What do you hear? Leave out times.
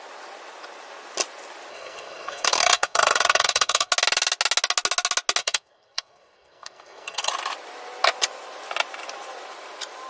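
Steel wood chisel paring the corners of a routed recess in white oak, making sharp irregular clicks and taps.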